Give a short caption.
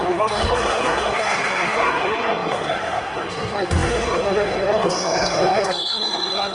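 Basketball bouncing on a wooden indoor court during a game, with a few sharp bounces, amid players' indistinct voices.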